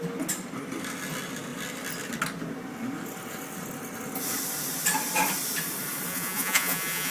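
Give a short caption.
Picasso DVD printers running.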